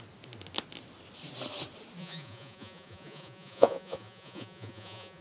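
Small handling noises from nail painting: scattered taps, clicks and rustles of a nail polish bottle and hands on a plastic bin lid, with one sharp knock about three and a half seconds in.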